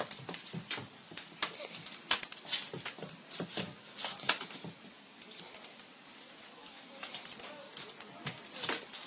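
Rapid, irregular scratching and tapping from a small cat scrambling and clawing at play on carpet, breaking off suddenly near the end.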